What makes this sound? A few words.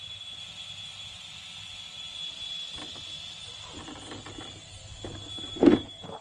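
handling noise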